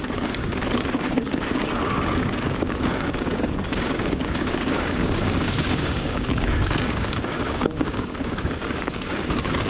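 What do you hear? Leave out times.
Kona Process 153 mountain bike riding fast down a dirt singletrack: a steady rush of wind on the microphone and tyre roar over dirt and leaves, with frequent knocks and rattles from the bike over bumps and roots.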